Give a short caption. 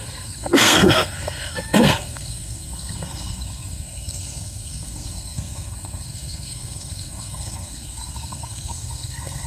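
Two loud, short pitched calls.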